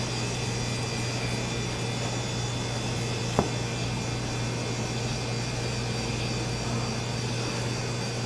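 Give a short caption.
Steady mechanical hum with a faint high whine.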